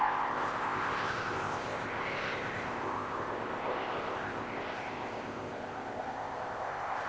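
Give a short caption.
Surf breaking on a sandy beach.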